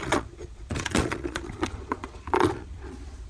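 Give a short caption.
Stiff card postcards being handled and turned over.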